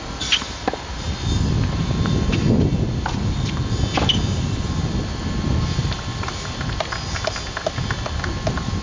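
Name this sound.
tennis ball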